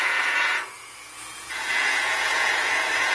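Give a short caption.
Power belt file (narrow belt sander) grinding paint and primer off a steel frame rail down to bare metal for plug welds.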